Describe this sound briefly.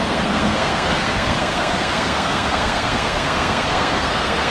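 Low surf breaking offshore and washing up over the sand in a steady rush that swells and eases, with wind rumbling on the microphone.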